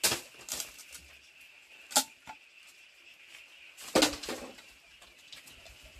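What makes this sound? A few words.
bamboo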